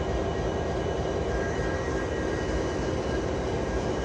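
Diesel freight locomotives running steadily at close range: a constant heavy rumble with a few thin, steady whining tones above it.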